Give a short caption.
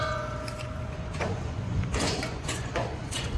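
Metal clicks and clinks from the handwheel valve of a steel propane tank being turned by hand.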